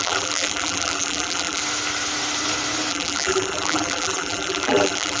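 Onions, curry leaves and turmeric frying in hot oil in a steel pot: a steady sizzling hiss, broken by a few sharp clicks.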